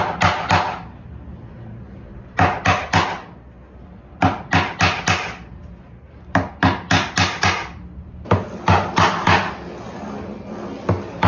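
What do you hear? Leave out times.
A wooden hand plane cutting pine in a run of rhythmic scraping strokes.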